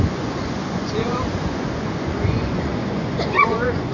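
Steady outdoor noise of wind buffeting the microphone over ocean surf, with faint distant voices and a short, sharp call near the end.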